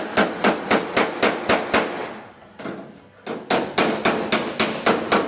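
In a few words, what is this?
hammer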